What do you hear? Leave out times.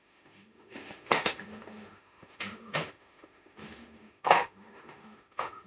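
Packaging being handled.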